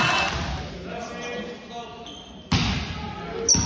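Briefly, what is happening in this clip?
Indoor volleyball play: the ball struck by hands again and again in serves, passes and spikes, with players and onlookers calling out, all echoing in a large gymnasium.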